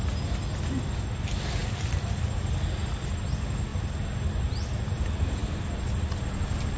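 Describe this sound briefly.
Outdoor forest ambience: an insect trilling on one steady high note, over a constant low rumble, with a few faint clicks.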